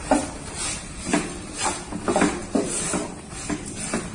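A black spatula scraping and stirring crumbly chhena and sugar around a non-stick kadhai, in short strokes about twice a second.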